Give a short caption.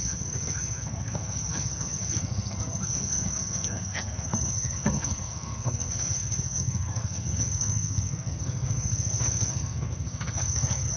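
Forest insects buzzing steadily at a high pitch.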